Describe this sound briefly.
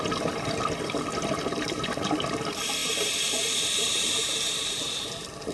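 Underwater breathing of a scuba diver through a regulator.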